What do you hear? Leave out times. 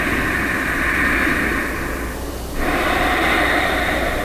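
A woman's slow, deep breathing, quiet and even.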